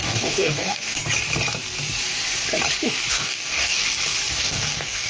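A flat metal spatula scrapes and stirs thick mashed taro in a small steel pot, with irregular scraping strokes over a steady sizzle from the hot pan, which holds tempered cumin and mustard seeds.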